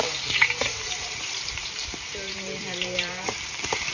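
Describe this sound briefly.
Chopped aromatics sizzling as they are scraped off a plate into hot oil in a large wok.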